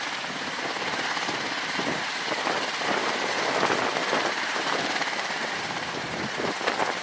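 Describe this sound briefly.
MH-60S Sea Hawk helicopter running, its rotors and twin turboshaft engines heard as a continuous loud noise.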